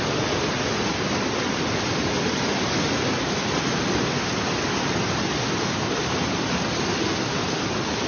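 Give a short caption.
Muddy floodwater of a wadi flash flood rushing past in full spate, a steady, unbroken rushing noise.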